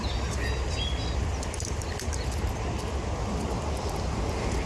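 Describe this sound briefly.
Outdoor background noise, a steady low rumble.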